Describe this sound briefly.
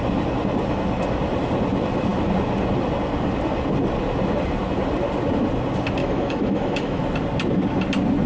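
JR Central Series 383 tilting electric train running at speed, heard from inside the front car.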